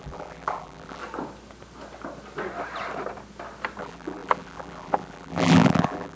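Paper bag rustling and crinkling as a cat moves about in and against it, with loud bursts of crumpling at the start and again about five and a half seconds in, and light scattered crackles between.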